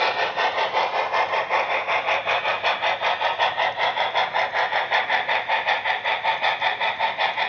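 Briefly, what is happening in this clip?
Model PRR T1 steam locomotive's sound system chuffing in a rapid, even beat and slowly fading as the train pulls away.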